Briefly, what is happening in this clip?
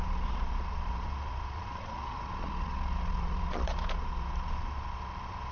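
Paint spray gun hissing as clear coat is sprayed.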